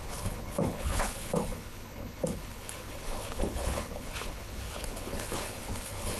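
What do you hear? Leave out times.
A Bengal cat scrabbling and rubbing against a cardboard box on a wooden floor: irregular scratching and rustling, with several short soft knocks as it bumps the cardboard.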